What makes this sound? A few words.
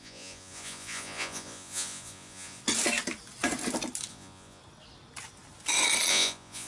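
ratchet wrench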